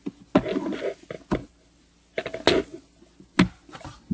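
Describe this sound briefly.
Scattered plastic clicks and knocks as the Hyundai i30's glovebox stoppers are pushed back into place.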